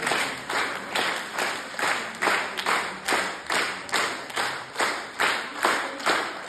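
A group clapping together in a steady rhythm, about two and a half claps a second.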